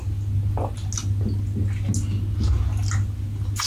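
Wet mouth sounds of people eating soupy fish with their fingers: scattered small clicks, smacks and chewing. A louder, sharp suck comes near the end as food is taken off the fingers.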